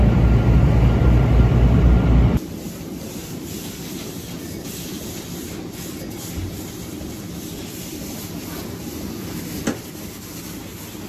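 A tractor engine running with a straw blower spreading bedding, a steady low drone with a rushing noise. About two and a half seconds in it cuts to a steady high hiss of a water hose spraying down a milking parlour floor.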